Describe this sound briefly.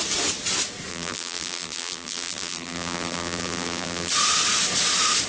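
Compressed-air gravity-feed spray gun hissing steadily as it sprays the coat. The hiss stops briefly each time the trigger is let go, several times in quick succession in places.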